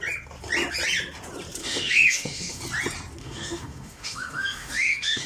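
Chirping and squawking of many caged parrots, cockatiels and budgerigars, with short overlapping calls, plus a few brief knocks from a wooden nest box being handled.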